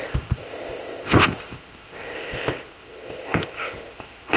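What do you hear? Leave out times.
Böker Outdoor Cuisine III santoku knife slicing through a zucchini and striking an end-grain wooden cutting board, a short sharp knock with each cut. About seven knocks come at an uneven pace.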